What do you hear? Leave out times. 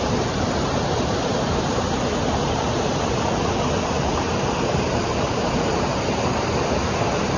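Mountain creek rushing over boulders and small cascades: a steady, full rush of water.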